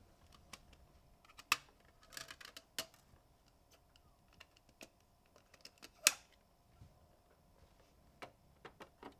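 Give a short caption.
Scattered clicks and small plastic rattles of a disc being handled and pried out of a clear plastic disc case, with two louder snaps.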